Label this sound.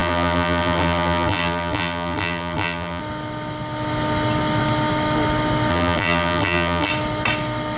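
hammer on anvil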